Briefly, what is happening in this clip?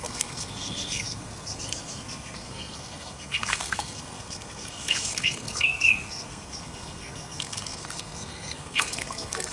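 Birds calling: runs of short, high chirps.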